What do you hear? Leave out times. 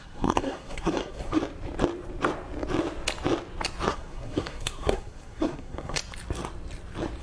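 Close-miked crunching and chewing of crispy fried dough twists: a quick, uneven run of crunches throughout, with wet mouth sounds between bites.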